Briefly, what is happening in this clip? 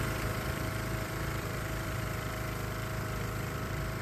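Troy-Bilt 2800 PSI pressure washer's 190cc overhead-valve engine running steadily at full speed while the pump drives a spray of water.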